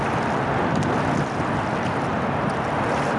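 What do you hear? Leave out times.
Steady rushing outdoor noise, wind on the microphone.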